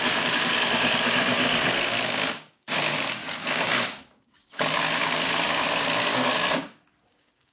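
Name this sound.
power drill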